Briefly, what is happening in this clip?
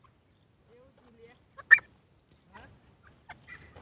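Grey francolin (titar) calling: a few single notes and a soft chatter.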